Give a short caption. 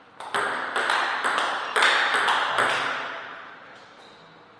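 Table tennis ball clicking off rackets and the table in short runs of quick hits, three runs with two single hits between them, each hit leaving a ringing echo in the hall.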